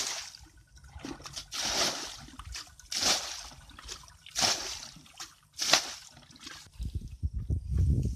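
Muddy water being bailed out of a small pool in a flooded rice field and splashed aside: five splashes about a second and a half apart. Near the end a louder low rumble builds up.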